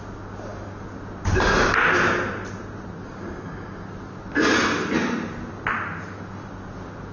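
Billiard balls clacking during a shot on a five-pins carom table: two sharp clicks about one and a half seconds in, the second the loudest, then more knocks of balls against each other or the cushions near the middle.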